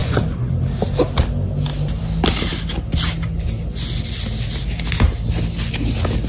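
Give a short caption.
Thin plastic sheet-mask pouches rustling and crinkling faintly as a hand slides and rearranges them, with a few light taps.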